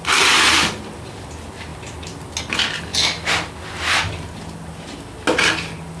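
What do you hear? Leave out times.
Crassula cuttings being pushed into gritty potting soil.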